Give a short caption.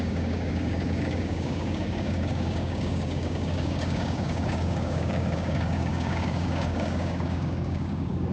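Tracked rice combine harvester running steadily at close range as it moves through the rice: a low, even engine drone under the noise of its machinery.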